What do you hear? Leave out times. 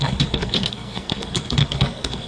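Computer keyboard typing: irregular runs of keystroke clicks, with a faint steady hum underneath.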